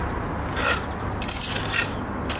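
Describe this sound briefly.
Steel bricklaying trowel scraping wet mortar along the top of concrete blocks, in about three short rasping strokes.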